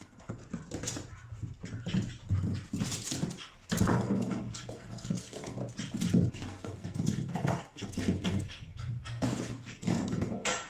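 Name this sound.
dog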